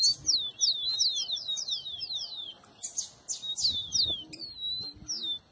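Rufous-collared sparrow (tico-tico) singing: quick runs of high, downslurred whistled notes, a long run and then a shorter one, with a single whistle near the end.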